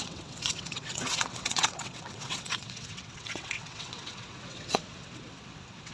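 Cooked rice being scooped out of a metal cooking pot onto a plate: scattered light scrapes and clinks, with one sharp click about four and a half seconds in.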